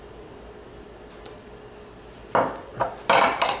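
A serving spoon and a glass pasta-sauce jar being handled and set down on a stone countertop: quiet for the first two and a half seconds, then one sharp knock followed near the end by a quick run of clinks with short ringing.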